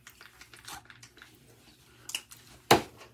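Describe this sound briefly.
Handling of a small plastic face-wash bottle as bubble cleanser is dispensed into a hand: scattered light clicks and soft wet sounds.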